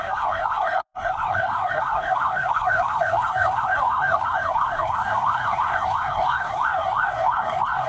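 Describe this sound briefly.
Emergency vehicle siren sounding a fast yelp: a loud wail sweeping rapidly up and down at an even rate without a break.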